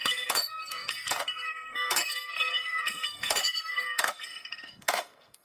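Handgun fired in a steady string of shots at steel targets, about nine shots, each hit setting the steel plates ringing. The shooting stops about a second before the end.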